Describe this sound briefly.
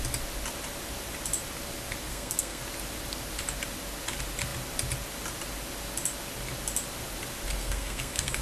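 Sparse, faint computer keyboard keystrokes and mouse clicks during mesh editing in Blender.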